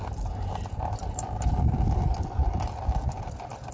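Used engine oil, thinned by engine flush, trickling in thin streams from the oil pan into a drain pan, with a spell of wind buffeting the microphone about two seconds in.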